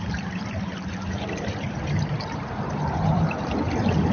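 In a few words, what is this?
creek water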